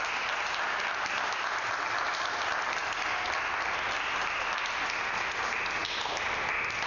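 A small congregation applauding steadily, many hands clapping together.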